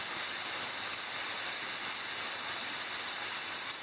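A waterfall pouring into a rock plunge pool: a steady, even rush of falling and splashing water.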